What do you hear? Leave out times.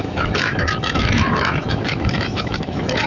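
EMU electric suburban train running at speed: a loud, steady rumble and rush of wheels on the rails, broken by irregular clacks and rattles.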